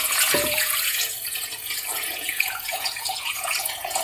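Water poured in a steady stream from a jug into a wok, splashing onto raw chicken pieces as the pan fills for stock.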